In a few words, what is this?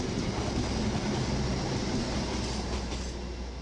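train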